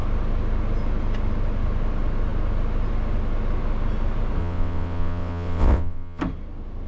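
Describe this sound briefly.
Steady low rumble and hiss of a moving vehicle.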